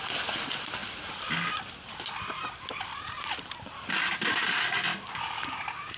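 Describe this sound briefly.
A metal utensil clicking and tapping against a stainless steel mixing bowl as a mound of rice vermicelli is laid onto a salad. Birds call in the background.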